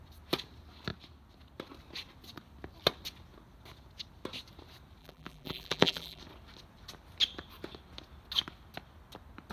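Tennis rally: a tennis ball struck by rackets and bouncing on the court, with sharp knocks at an irregular pace and the hardest strokes a few seconds apart. There is a brief high squeak or two near the end, and a cluster of hits a little past the middle is the loudest.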